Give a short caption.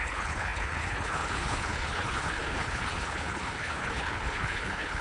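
Steady rain falling on reservoir water, a constant even hiss, with wind rumbling on the microphone.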